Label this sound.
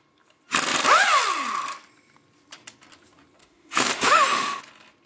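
power tool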